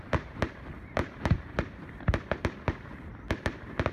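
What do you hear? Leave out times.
Aerial fireworks shells bursting.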